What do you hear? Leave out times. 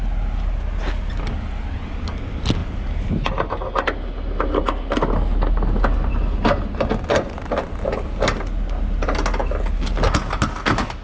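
Metal buckles on a curtainsider trailer's side curtain being unhooked one after another, each giving a sharp click or clank.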